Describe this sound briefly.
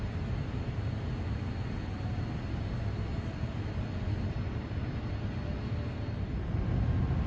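Steady cabin noise of a Boeing 787-8 on approach, heard beside its Rolls-Royce Trent 1000 engine: a deep rumble of engine and airflow with faint whining tones that shift slightly in pitch.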